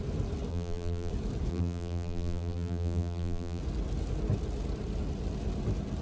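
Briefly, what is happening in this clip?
Inside a car driving on a wet highway in heavy rain: a steady low drone of engine and tyres on the wet road, with rain hitting the windscreen.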